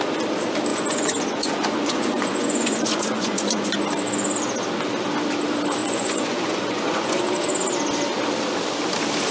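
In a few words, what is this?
hose spray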